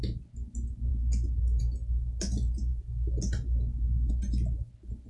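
Computer keyboard being typed on: irregular clusters of key clicks, over a steady low hum.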